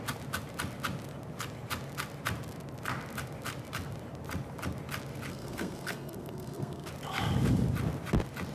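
Chef's knife mincing green and red hot peppers on a wooden cutting board: quick, even knocks of the blade on the board, about three a second, with one sharper, louder knock near the end.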